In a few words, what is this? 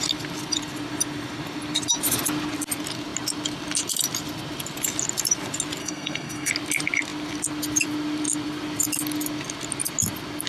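device parts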